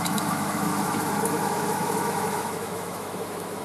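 Steady low hum of running aquarium equipment, with a few faint clicks just after the start; it grows a little quieter near the end.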